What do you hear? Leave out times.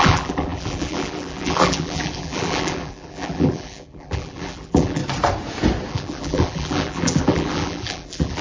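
Cardboard packaging being handled as packing inserts are pulled out of a box: irregular rustling, scraping and knocks of cardboard.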